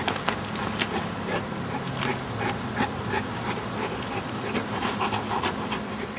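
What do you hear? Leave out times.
English mastiff panting, with short irregular breathy strokes over a steady low hum.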